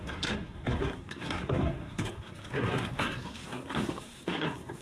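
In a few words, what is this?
knocks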